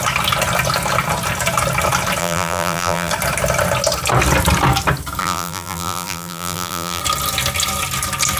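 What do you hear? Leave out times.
Tap water running in a steady stream into a 3D-printed plastic water-powered fruit washer in a stainless steel sink, splashing and trickling through its perforated buckets.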